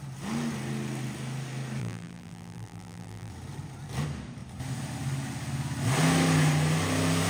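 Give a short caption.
Monster truck engine revving hard and backing off in repeated surges as the truck drives the course and jumps.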